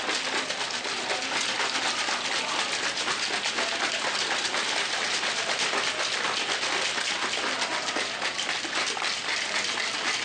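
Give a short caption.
Protein shake being shaken hard in a plastic shaker bottle: liquid sloshing and knocking inside in rapid, steady strokes.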